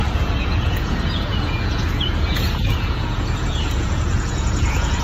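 Steady outdoor background noise, mostly a low rumble, with a few faint bird chirps near the middle and a faint high insect trill.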